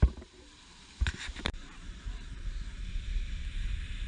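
A few sharp knocks from handling the action camera on its pole. Then, from a couple of seconds in, a steady low rumble and hiss of falling water as the camera is held at the surface of the pool below the waterfall.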